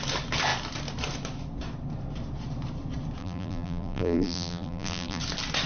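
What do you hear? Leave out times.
Trading cards and a card-pack wrapper being handled: crinkling and tearing of the wrapper and cards riffled and set down, in two busy spells. There are a few sharp knocks among them.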